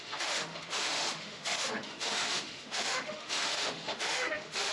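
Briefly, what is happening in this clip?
Hand-cranked chaff cutter chopping green fodder stalks.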